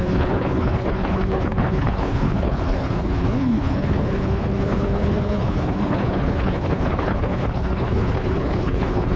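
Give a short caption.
Honda CBR1000RR's inline-four engine running at freeway speed under the rider, its pitch holding steady with slow rises and small dips, over a heavy rush of wind.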